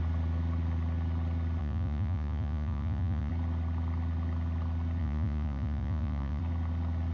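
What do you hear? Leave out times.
Mercedes-Benz CLS 500 V8 being started. The starter cranks briefly, the engine catches with a loud flare of revs.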